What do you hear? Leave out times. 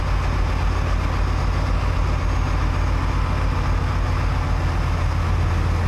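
Cruise boat's engine running steadily under way, a loud, even low drone over the rushing of the churning wake.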